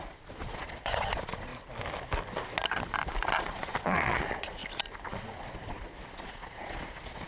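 Footsteps and brush crackling through dry leaf litter and undergrowth, with twigs snapping and branches scraping in a run of sharp cracks. About four seconds in there is a brief falling voice-like sound.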